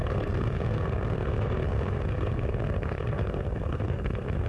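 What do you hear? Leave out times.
Space Shuttle Endeavour's twin solid rocket boosters and three main engines burning during ascent, heard from the ground as a steady, dense rumble that is heaviest in the low end.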